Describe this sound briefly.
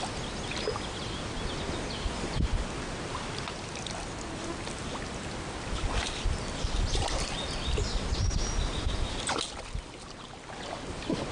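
Scattered knocks and clicks from gear moving in a small fishing boat over a steady outdoor background.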